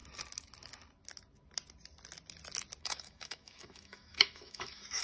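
Handling noise of packaging: crinkling and rustling of a makeup brush's clear plastic sleeve, with scattered small clicks and one sharp click about four seconds in.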